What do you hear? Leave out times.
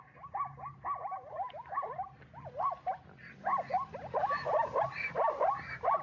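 Zebra calling.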